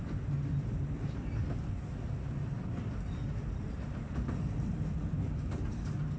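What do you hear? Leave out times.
Miniature-railway train rolling along the 15-inch gauge line, heard from on board as a steady low rumble.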